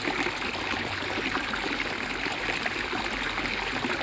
Schiltach, Deutschland - Schiltach, Market Place, Fountain
At the historical market place of the town. A warm and sunny spring evening. The sound of the water being spreaded out of 4 different water arms and two kids playing at the fountain.
soundmap d - social ambiences, water sounds and topographic feld recordings
Schiltach, Germany, May 2012